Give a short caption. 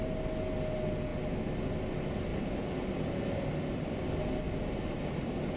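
City bus running, heard from inside the passenger cabin: a steady rumble of drive and road noise with a whine that keeps wavering up and down in pitch.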